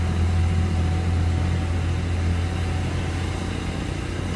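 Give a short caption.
Diesel engine of a heavy self-loader truck running as the truck pulls away, its low hum fading steadily.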